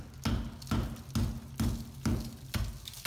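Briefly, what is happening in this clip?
A hand tool chipping and scraping loose plaster out of a crack in a plastered wall.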